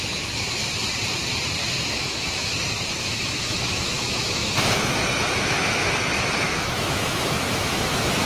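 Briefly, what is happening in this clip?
Tännforsen waterfall, a large cascade of white water, rushing with a steady, dense noise.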